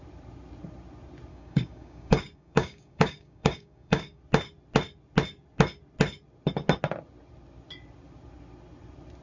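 Hammer striking a grommet-kit hole punch to cut a hole through curtain fabric, with a wooden block behind. About a dozen evenly spaced blows come a little over two a second, ending in a quick flurry of lighter taps.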